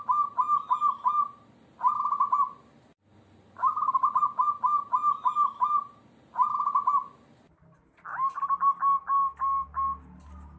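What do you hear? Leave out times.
Zebra doves (perkutut) singing.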